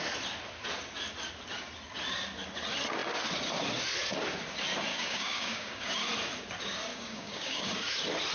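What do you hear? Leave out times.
Radio-controlled monster truck driving hard: its motor and gears whine in repeated surges as the throttle is worked, tyres squealing and scrubbing on the concrete floor, with several sharp knocks as it lands off ramps.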